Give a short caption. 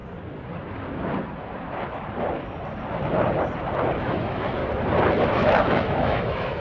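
Mirage 2000 fighter jet's single turbofan engine roaring through two close passes.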